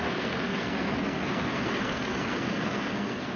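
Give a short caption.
A full field of arena stock cars running together in a pack, a loud, steady blend of many engines inside an indoor arena.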